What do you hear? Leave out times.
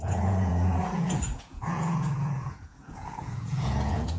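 Belgian Malinois growling in play during rough tug-of-war, a string of low growls broken by short pauses.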